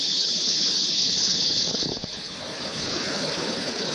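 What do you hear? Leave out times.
Fast, swollen river rushing over rocks: a loud, steady wash of whitewater.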